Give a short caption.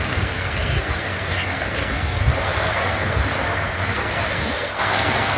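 Sea waves washing in.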